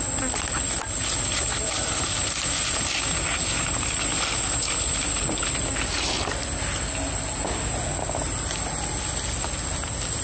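Young macaques scuffling and walking over dry leaves and twigs: scattered rustles and light steps, with one sharp snap about half a second in, over a steady high hiss.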